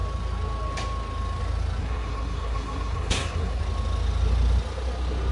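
Food truck's engine running with a steady low rumble and a thin steady whine that fades out about three-quarters of the way through. Two brief sharp noises cut across it, about half a second in and again halfway through.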